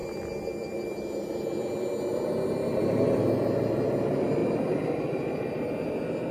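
RC model Scania tipper truck running its engine sound and motors while the tipper bed is lowered. The running noise swells and grows louder about three seconds in.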